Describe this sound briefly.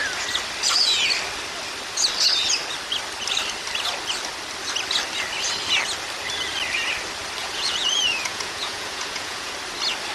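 Steady hiss of heavy rain.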